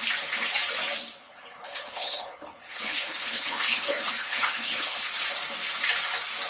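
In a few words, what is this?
water tap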